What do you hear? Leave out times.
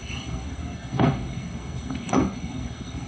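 Light handling of small metal switch contacts being wiped with a cloth.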